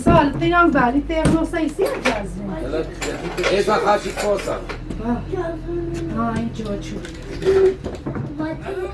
Kotayk, Arménie - Sharing yogurt in the yurt
While walking near the volcanoes, some farmers went to see us and said : come into the tent during a few minutes. They are extremely poor, but welcomed us, and gave a very strong yogurt called tan, and the coffee called sourj. This recording is the time we spent in the tent. It's the simple sound of their life in mountains.